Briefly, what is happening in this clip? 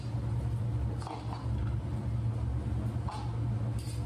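Spoon scraping food out of a plastic bowl into a frying pan in a series of short strokes, over a loud steady low hum.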